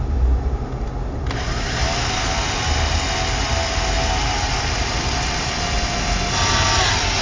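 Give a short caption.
Cordless drill drilling a small hole through a boat's fiberglass pilot house roof, its motor whining in two runs.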